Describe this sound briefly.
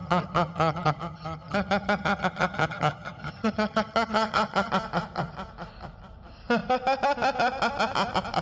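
Kuntilanak ghost laughter.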